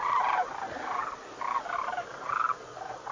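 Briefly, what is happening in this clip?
A large flock of sandhill cranes calling in flight overhead: many rolling, rattling calls overlapping into a continuous chorus.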